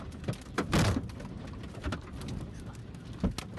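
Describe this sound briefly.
Tornado wind rushing around a car, heard from inside the cabin, with rain and flying debris pelting the bodywork and windscreen in many sharp hits.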